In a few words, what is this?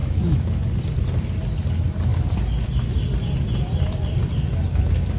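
animal call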